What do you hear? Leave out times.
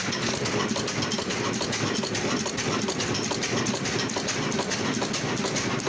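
Large Ruston Hornsby-type horizontal diesel engine running steadily, with a loud, fast, even clatter.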